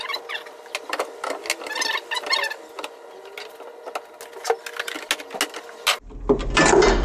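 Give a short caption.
Scattered light clicks and rattles of bar clamps being fitted and hand tools being handled on a wooden workbench.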